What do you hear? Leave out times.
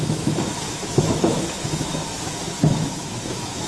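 Automatic vial labeling machine running.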